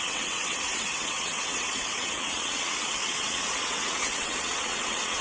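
Homemade sandblaster blasting sand under high air pressure against a steel motorcycle frame, a steady, very noisy hiss as it strips paint and body filler down to bare metal.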